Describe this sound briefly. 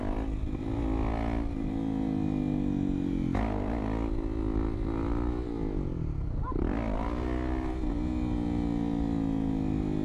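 Honda XRE 300 single-cylinder engine with an aftermarket Dore exhaust running under way, its pitch changing several times as the rider works the throttle and gears.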